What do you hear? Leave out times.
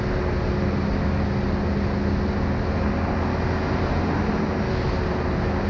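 Linhai 500 ATV engine running at a steady cruising speed, its pitch holding level, with road and wind noise from riding.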